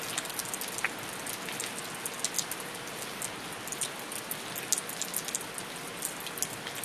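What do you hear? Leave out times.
Light rain falling: a soft steady hiss with many separate drops striking close by.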